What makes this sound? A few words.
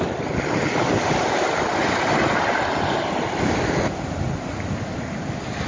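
sea waves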